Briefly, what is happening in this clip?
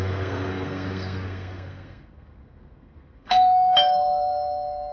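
Doorbell ding-dong.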